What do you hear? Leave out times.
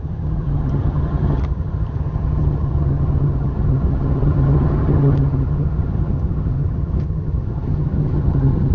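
Engine and road noise inside a moving car: a steady low rumble.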